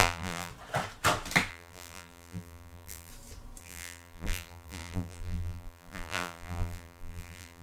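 Trading cards and plastic card holders being handled on a desk: several sharp clicks and rustles in the first two seconds, then softer scattered rustling as a stack of cards is gathered up.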